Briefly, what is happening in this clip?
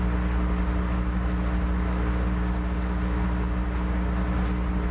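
A steady, loud machine drone with a low, constant hum that does not change for the whole stretch.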